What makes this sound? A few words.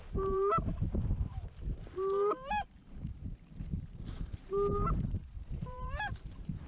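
goose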